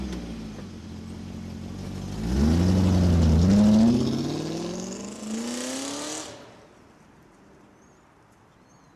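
BMW E34 530i's V8 engine revving as the car pulls away. It rises hard about two seconds in, drops briefly at a gear change, climbs again, then fades as the car drives off.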